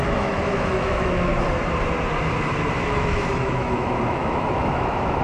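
Toei Mita Line subway train running beside the platform: a steady rumble with a faint motor whine that slowly falls in pitch.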